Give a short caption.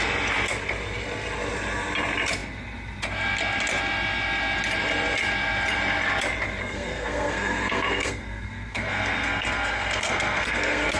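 Belshaw Mark II automatic donut machine running its mechanism: a steady mechanical whirring with many sharp clicks.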